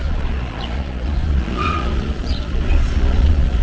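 Steady low rumble of outdoor street noise, with a few faint high chirps about two seconds in.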